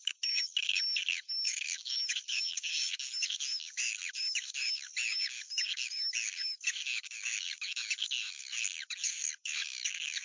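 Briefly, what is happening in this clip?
Swiftlet roosting-lure sound ('suara inap'): a dense, continuous chorus of edible-nest swiftlet chirps and twitters, mixed with rapid clicking, played to draw swiftlets in to roost in a swiftlet house.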